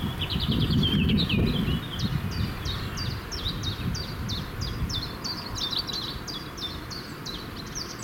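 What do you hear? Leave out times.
Small songbirds singing and chirping, faint.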